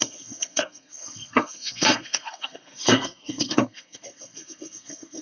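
Stiff cardstock handled and folded on a cutting mat: a string of sharp taps and knocks with light rustling between, the loudest about one and a half and two and a half seconds in.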